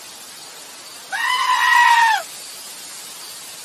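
A black-faced sheep gives one loud, high bleat of about a second, rising in pitch at the start and dropping at the end.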